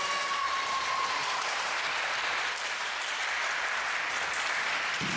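Players clapping and cheering in a sports hall, with one voice holding a call at the start. A dull thump comes near the end.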